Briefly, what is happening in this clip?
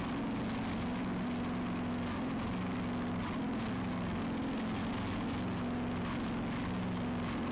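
Homemade longtail mud motor with a 13 hp Chinese air-cooled single-cylinder engine driving a semi-submerged surface-drive propeller, running loudly and steadily with its pitch wavering a little.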